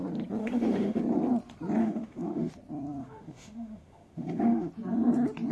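Two Pomeranian puppies growling at each other as they play-fight, in bouts of rough low grumbles with a quieter lull a little past the middle.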